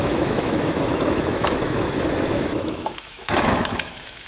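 Stovetop coffee percolator bubbling and perking in a steady gurgle for about three seconds. Then an egg is cracked into a hot frying pan: a short loud sizzle as it hits the fat, settling to light crackling.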